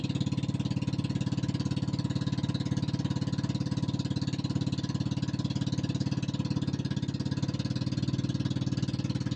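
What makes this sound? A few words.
boat engine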